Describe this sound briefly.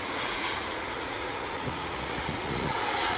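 Avro RJ85 (BAe 146) four-engine turbofan airliner landing.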